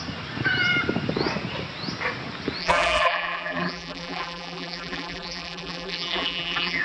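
Barking deer (muntjac) giving loud, short barks about four seconds apart, one about two and a half seconds in and another at the very end. A faint high chirp repeats steadily in the background.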